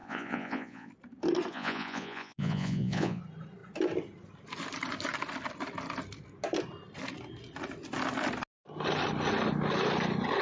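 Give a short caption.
A galvanized metal canister is spun by hand in a wooden tub packed with ice blocks, churning its sugar-and-water mix to freeze it. Metal and ice grind and scrape in a continuous rough rasp, broken by a few abrupt cuts.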